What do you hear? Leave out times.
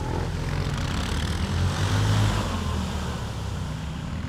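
Quad bike (ATV) engines revving as the quads plough through shallow water.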